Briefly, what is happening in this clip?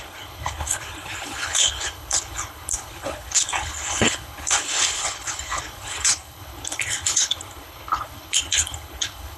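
Close-up mouth sounds of someone chewing rolled egg omelette.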